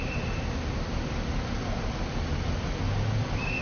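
Loud, steady vehicle noise: an even roar with a low rumble beneath it. Two short high beeps sound, one at the start and one near the end.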